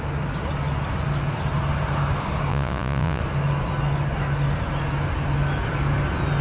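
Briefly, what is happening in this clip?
Distant rumble of an Airbus A320-214's CFM56 jet engines as the aircraft moves along the runway.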